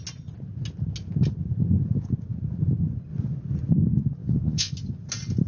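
Footsteps crunching through dry grass and twigs close to the microphone, with a low rumble under them and a few sharper snaps near the end.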